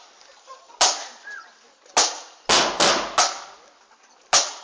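Marching band bass drum beaten in a slow, steady beat of single loud, sharp strikes about a second apart, with a quick run of hits around the middle.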